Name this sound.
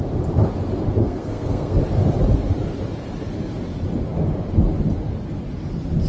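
thunder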